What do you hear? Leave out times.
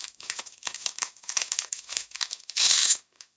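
Foil booster pack wrapper crinkling and tearing as it is pulled open.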